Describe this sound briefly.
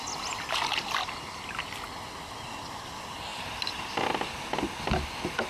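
A small bass splashing at the surface as it is reeled in beside a plastic kayak.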